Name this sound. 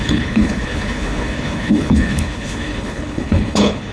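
cookware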